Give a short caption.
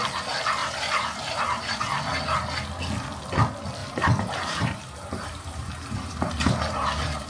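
Wooden spoon stirring and scraping a thick tomato-paste sauce in a non-stick pot, faint and irregular, with a few soft knocks of the spoon against the pot.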